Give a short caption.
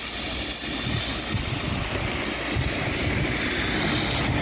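Tatra T5C5 tram passing close along the street.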